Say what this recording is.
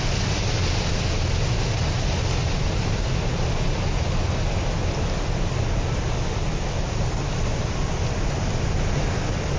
Soundscapes > Nature
Sound taken next to river where long reed-like plants are being blown in the wind. (Some vehicles audible.)